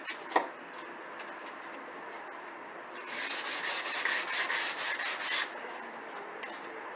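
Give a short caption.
Hand sanding the painted face of a cabinet door.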